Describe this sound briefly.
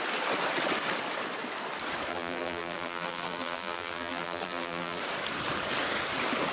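Lake waves washing up on a sand and pebble shore, a continuous wash of surf.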